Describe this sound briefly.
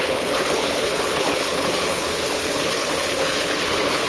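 Several go-kart engines running together around an indoor karting track, a loud, steady drone inside the hall.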